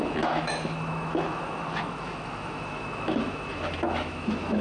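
Irregular metallic clinks and knocks as a hand file and the axe filing jig are handled and adjusted on the bench, about nine sharp taps spread unevenly through the seconds, the loudest near the start. A thin steady high whine runs behind them.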